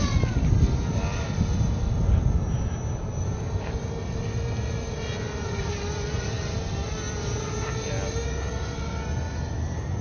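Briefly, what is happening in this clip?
Hobby quadcopter's electric motors and propellers whining in flight.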